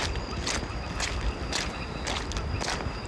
Sound effects > Human sounds and actions
Walking through the forest
naturaleza, walking, walk